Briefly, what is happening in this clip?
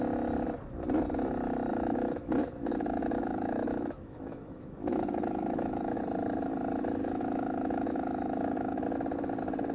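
Trail motorcycle engine running under varying throttle, its note wavering up and down, with several brief drops where the throttle is shut off.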